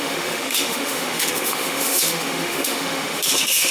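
Pistol magazines and a plastic baseplate being handled: several sharp clicks and a longer scrape near the end as the magazines are brought together. A steady fan hum runs underneath.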